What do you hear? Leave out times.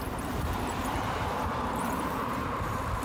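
Steady rushing street noise of bicycles rolling on asphalt.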